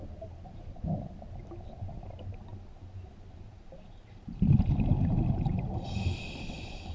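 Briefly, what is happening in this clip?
A scuba diver's regulator breathing underwater.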